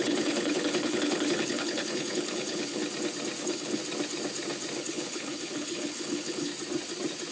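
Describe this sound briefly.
Weeden No. 34 toy live steam engine running, its cylinder exhausting in a fast, even chuff with a hiss of steam.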